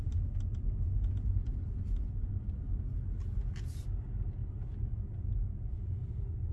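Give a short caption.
Steady low road and tyre rumble inside the cabin of a Tesla electric car driving slowly.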